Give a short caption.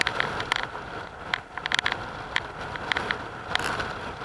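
Rough sea churning and breaking over rocks, with wind gusting and crackling on the microphone.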